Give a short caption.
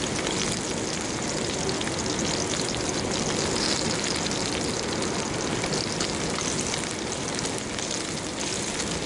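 Minced garlic and sliced chili sizzling in hot oil in a wok: a steady hiss with fine crackling.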